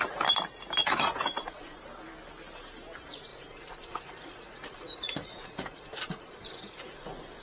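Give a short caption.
Small objects being handled on a stall table.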